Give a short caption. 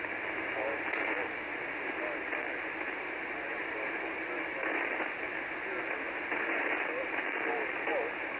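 A weak single-sideband voice on the 40 m band, barely readable under steady band hiss, comes through an Icom IC-706-series transceiver's speaker in a narrow, telephone-like band.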